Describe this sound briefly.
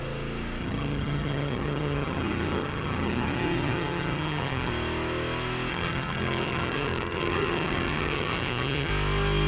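Holden 308 V8 with a four-barrel carburettor running a wide-open-throttle power pull on an engine dyno. The engine note climbs steadily in pitch as it sweeps up from under 4,000 to about 5,500 rpm under load.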